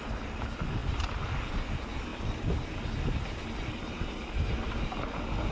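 Mountain bike riding fast down a dirt trail: a steady rumble of tyres and wind on the microphone, with irregular knocks and rattles as the bike goes over bumps.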